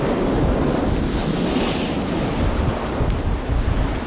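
Ocean surf surging and washing against a rock ledge, with a hissing swell of breaking water about one and a half seconds in. Wind buffets the microphone with a low rumble throughout.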